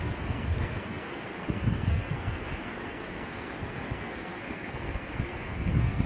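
Shallow stream running over stones, a steady rushing hiss. Wind buffets the microphone in low rumbles at the start and again near the end.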